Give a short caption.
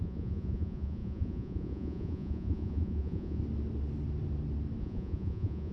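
A riverboat's engine running steadily while the boat is under way: a loud, low, even drone with a faint held hum above it.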